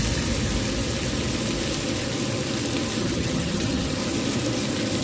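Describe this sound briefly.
Beef burger patties sizzling steadily in a cast-iron grill pan, nearly cooked through.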